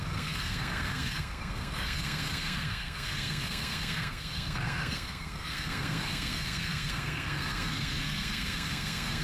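Loud, steady wind rush on the camera's microphone in wingsuit freefall: a heavy low buffeting rumble, with a steady high whine over it.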